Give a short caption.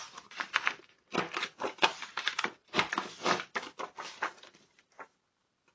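Paper and cardstock handled and rubbed by hand.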